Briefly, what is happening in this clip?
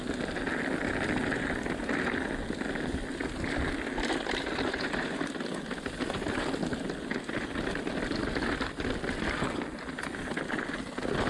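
Mountain bike rolling down a rocky dirt trail: tyres crunching over dirt and stones, with frequent knocks and rattles from the bike over rocks, over a steady rush of noise.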